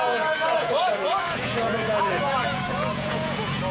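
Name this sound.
fire pump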